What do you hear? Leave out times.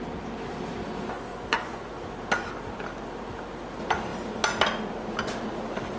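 Glass cups and ceramic saucers clinking and knocking as they are set down on a wooden tray.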